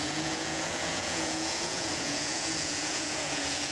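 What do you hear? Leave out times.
John Deere unlimited super stock pulling tractor's turbocharged diesel running flat out under load while pulling the sled.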